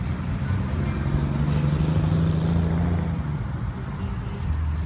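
A classic 1950s sedan's engine and exhaust rumbling as the car drives past and pulls away, loudest about two seconds in, then easing as it moves off down the road.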